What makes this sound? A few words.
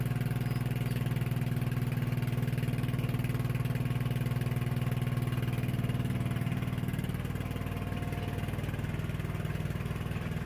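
engine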